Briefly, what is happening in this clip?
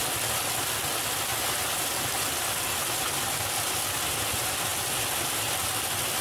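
Water rushing over a stepped rock waterfall cascade.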